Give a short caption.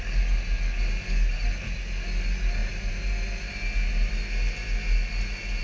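Can-Am Commander side-by-side UTV driving steadily, heard from the driver's seat: engine and drivetrain running under a heavy low rumble, with no letting up.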